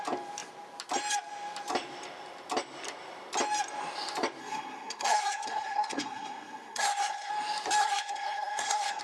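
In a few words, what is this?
hammer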